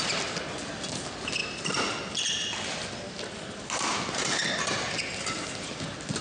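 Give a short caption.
Badminton rally: sharp racket hits on the shuttlecock at irregular intervals, with short squeaks of court shoes on the mat between them.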